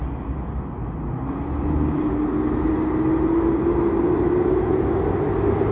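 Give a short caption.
Double-stack intermodal freight train rolling slowly past, its wheels on the rails making a steady low rumble.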